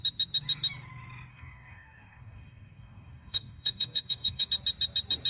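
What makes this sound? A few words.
wall scanner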